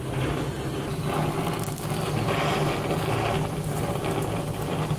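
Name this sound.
blowtorch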